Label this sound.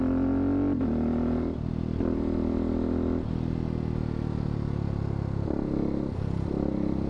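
motorcycle engine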